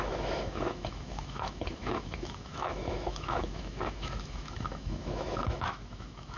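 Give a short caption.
Close-up biting and chewing of a moistened block of white edible clay.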